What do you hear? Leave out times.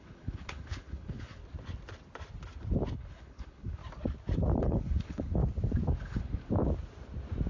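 Strong, gusty wind buffeting the microphone.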